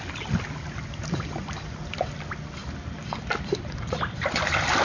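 A dog paddling through a swimming pool: soft sloshing and lapping of water with small scattered splashes, growing into louder splashing near the end.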